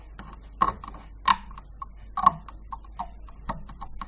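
Loom hook clicking and tapping against the plastic pegs of a band loom as elastic loom bands are looped up, in irregular small clicks with a quick flurry near the end.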